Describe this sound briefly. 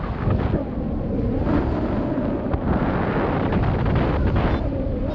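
Wind buffeting the camera microphone: a loud, uneven rumble that gusts up and down.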